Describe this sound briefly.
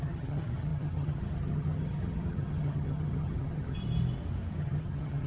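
A steady low rumble in the background.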